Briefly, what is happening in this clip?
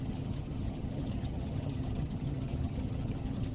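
Steady road and engine noise inside a car's cabin at highway speed, a low rumble throughout, with rain hitting the windshield.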